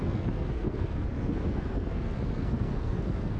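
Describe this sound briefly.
Wind buffeting the microphone in a steady low rumble, over the rush of choppy open-sea water around a moving boat.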